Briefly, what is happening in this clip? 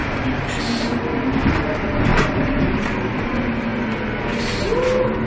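Inside a Karosa B931 city bus on the move: its engine runs steadily under the cabin noise.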